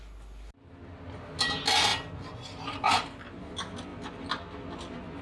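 Metal clinks against a stainless steel cooking pot: two sharp clinks about two and three seconds in, then a few lighter ticks, over a steady low hiss.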